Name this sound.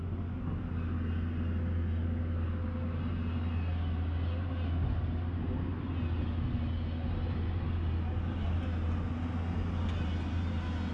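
excavator engine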